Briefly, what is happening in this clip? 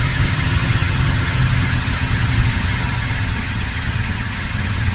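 Freshly built 1330 A-series engine in a classic Mini running on its first start, holding a steady fast idle.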